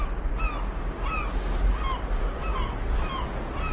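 Gulls calling: a steady run of short, curving calls, about three a second, over a faint low rumble.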